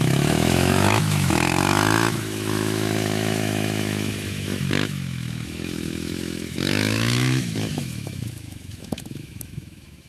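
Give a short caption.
Honda TRX90EX quad's small single-cylinder four-stroke engine revving up and down over and over as the throttle is blipped to lift the front wheels for wheelies.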